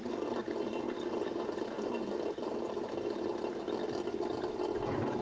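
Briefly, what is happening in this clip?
A thin stream of water from a kitchen mixer tap running steadily into a stainless steel sink and splashing onto the drain basket.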